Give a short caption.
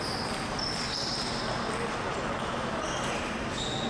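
Table tennis ball being bounced lightly on a paddle before a serve: faint taps over quiet hall ambience.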